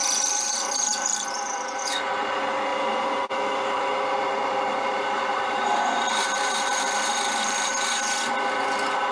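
Bench drill press running a 3/8 in twist drill through aluminium bar: a steady motor and spindle hum with cutting noise, and a high scraping squeal that rises twice, near the start and again in the second half. The drill is worn on its lands and slightly binding in the hole.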